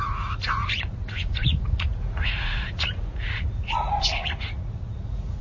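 Pet budgerigar chattering in about four short bursts of chirps and warbling, over a steady low rumble.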